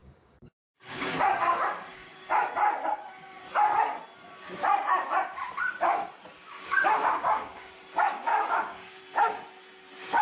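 A small dog barking repeatedly at a handheld vacuum cleaner, a bark or short volley about every second, over the vacuum motor's steady hum.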